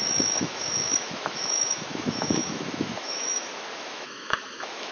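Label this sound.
wind, insect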